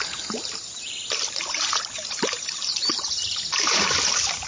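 Light water sloshing and small knocks, with one louder rush of noise about four seconds in.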